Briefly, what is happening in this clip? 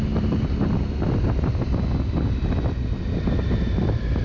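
Motorcycle engine running under way, heard from on board, with heavy wind buffeting on the microphone.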